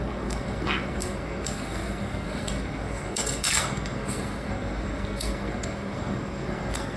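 Small plastic Lego bricks clicking and tapping as they are pressed together and set down on a tile floor: scattered light clicks, with a sharper couple a little past halfway.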